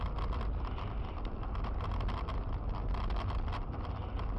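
Steady engine and tyre rumble heard inside a moving car on a snow-covered road, with frequent small clicks and knocks throughout.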